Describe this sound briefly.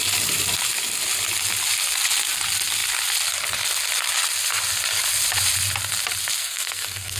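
Fried rice with garlic sizzling in a hot pan as it is stirred. The sizzle starts suddenly, and the utensil ticks and scrapes against the pan throughout.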